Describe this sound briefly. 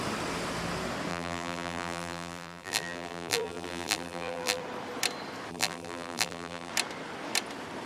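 Škoda 15T ForCity low-floor tram running past close by.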